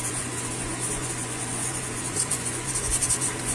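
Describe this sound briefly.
Graphite pencil shading on paper: a soft, continuous scratching of many short, irregular strokes, over a steady low hum.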